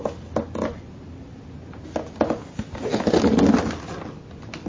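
Hands handling a cardboard kit box on a table: a few light taps and knocks as it is gripped, then a longer scuffing and rubbing about three seconds in as the box is turned over, and a couple more light taps near the end.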